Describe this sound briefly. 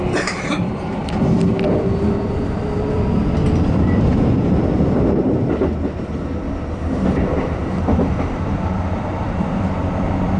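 Inside a Keikyu New 1000 series 1890-subseries EMU as it pulls away and accelerates: the Toyo hybrid SiC VVVF inverter and traction motors whine in several thin tones that climb slowly in pitch. Beneath them is the rumble of the wheels, with scattered clacks from rail joints.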